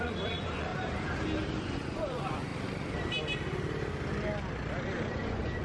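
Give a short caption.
Road traffic close by: a steady low rumble of vehicle engines, with indistinct voices over it.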